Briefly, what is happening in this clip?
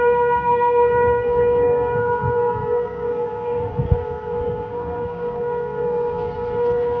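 Federal Signal 500 civil defense tornado siren sounding a steady, loud tone during a test.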